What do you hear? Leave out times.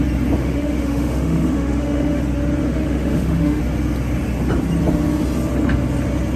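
Hyundai hydraulic excavator's diesel engine running steadily, with a few short knocks scattered through.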